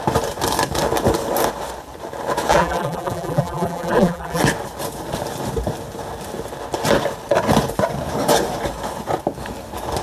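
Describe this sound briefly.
Hands opening a cardboard parcel and rummaging in its packing fill: irregular rustling and crackling broken by sharp taps and clicks.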